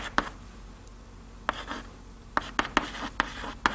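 Chalk writing on a blackboard: short scratchy strokes, a few near the start and a quicker run through the second half.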